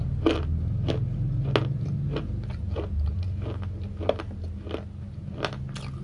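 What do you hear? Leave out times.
Slate chips being bitten and chewed close to the mouth.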